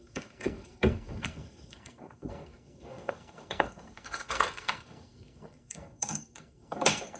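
Brass 350 Legend cartridge cases and bullets clinking and rattling as they are picked up and handled at a reloading press, with scattered sharp metal clicks and taps. The loudest clinks come about a second in and again near the end.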